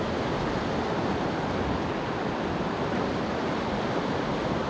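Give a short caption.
River water rushing steadily, a constant even hiss of flowing current.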